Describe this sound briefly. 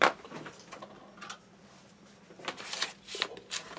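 Sharp clicks and knocks from an airbrush and a plastic model being handled on a desktop.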